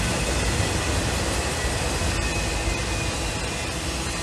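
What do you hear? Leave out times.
Freight train of multilevel autorack cars rolling past: a steady rumble and rattle of wheels on rail.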